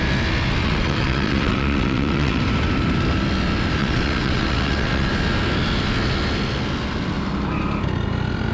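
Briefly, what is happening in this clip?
Yamaha RX100's two-stroke single-cylinder engine running steadily as the motorcycle is ridden along, with a heavy low rumble.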